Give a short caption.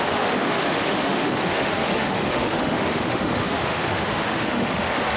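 A boat engine running under a steady rush of water along the hull and wind buffeting the microphone.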